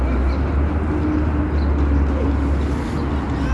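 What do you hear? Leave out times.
Wind buffeting the microphone.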